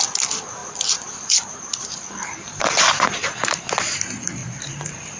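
Crickets trilling steadily on a high note, with scattered sharp clicks and a burst of crunching and crackling about two and a half seconds in.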